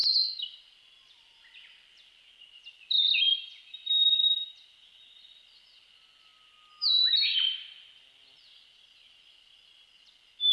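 A male Narcissus flycatcher singing: four short, clear whistled phrases with quick falling slurs, a few seconds apart, over a faint steady high hum in the background.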